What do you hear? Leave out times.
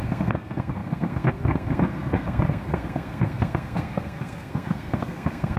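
Fireworks shells bursting in quick succession.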